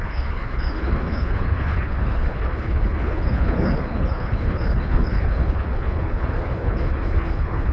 Diegem, near the Ring.
Diegem, proche du Ring.